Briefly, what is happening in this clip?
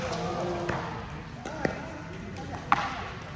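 Pickleball rally.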